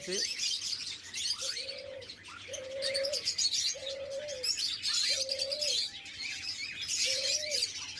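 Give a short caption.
A diamond dove cooing.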